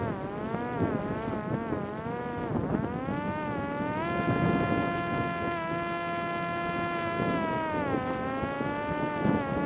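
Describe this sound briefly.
Parrot Disco fixed-wing drone's electric pusher motor and propeller whining over rushing wind.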